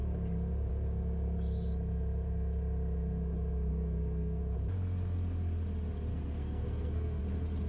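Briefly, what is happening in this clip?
Polaris RZR Pro XP side-by-side's twin-cylinder engine droning steadily as it drives along a rough dirt trail.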